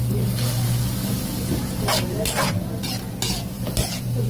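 Chopped green chilies, onions and garlic sizzling in oil and soy sauce in a metal wok while a metal ladle stirs them. The ladle scrapes and clinks against the pan several times, most often in the second half.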